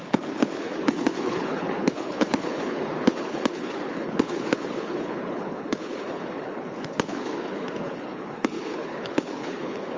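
Fireworks display: aerial shells bursting in irregular sharp bangs, about one or two a second, over a steady background noise.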